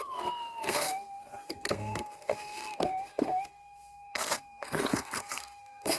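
Gold-prospecting metal detector tone gliding down and settling into a steady hum while the coil lies still on the ground. Over it come scraping and crunching of gravelly dirt being raked and moved by hand, with a sharp click a little over two and a half seconds in.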